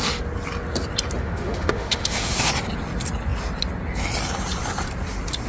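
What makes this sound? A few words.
noodle slurping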